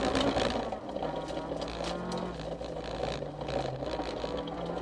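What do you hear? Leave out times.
Honda CRX rally car heard from inside the cabin at stage speed: the engine revs rise and fall repeatedly through gear changes and lifts.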